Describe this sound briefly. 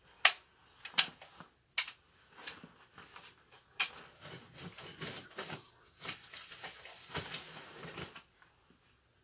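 Irregular taps, clicks and rustling close to the microphone.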